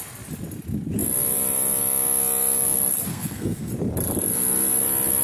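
Corded electric jackhammer chiselling at a limousine's body panel around a window opening, run in short bursts: it stops just after the start, runs again for about two seconds from a second in, pauses briefly and starts up again.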